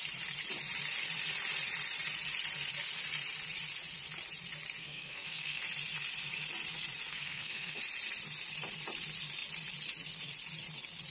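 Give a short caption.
Brinjal (eggplant) slices sizzling in hot oil in an aluminium kadhai: a steady, loud frying hiss.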